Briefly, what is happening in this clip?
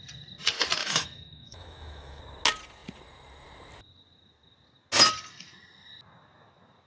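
A .22 FX Impact M3 PCP air rifle firing slugs.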